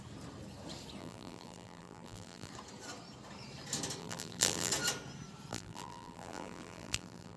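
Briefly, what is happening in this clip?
Caged Lahore (Sirazi) pigeons stirring and flapping their wings.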